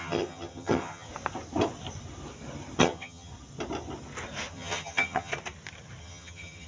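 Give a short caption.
Metal gas-stove parts being handled and scrubbed.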